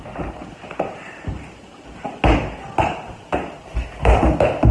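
Soccer ball being juggled, struck repeatedly by a bare foot: a run of dull taps about two a second, starting about halfway through.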